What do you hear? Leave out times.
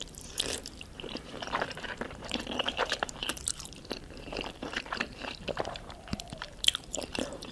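Close-miked chewing of jajangmyeon (thick noodles in black bean sauce): wet mouth sounds with a steady run of small clicks.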